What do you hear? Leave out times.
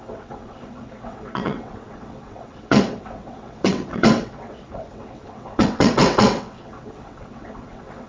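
Kitchenware being handled on a counter.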